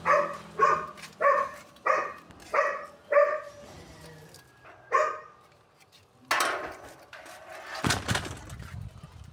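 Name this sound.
dog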